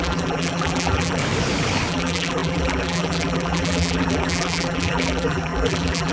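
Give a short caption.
Flowing water in a shallow garden stream: a steady, even rush without a break.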